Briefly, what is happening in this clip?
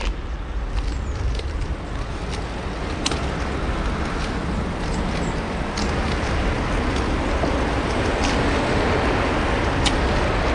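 Road traffic and wind rushing over a bicycle-mounted action camera's microphone while cycling: a steady noisy rush with a strong low rumble.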